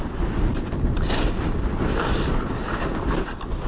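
Strong gusting wind buffeting the microphone: a loud, uneven rumble that swells and dips.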